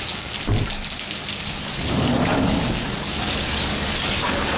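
Heavy rain falling steadily, a dense patter on the ground, with a single thump just under a second in.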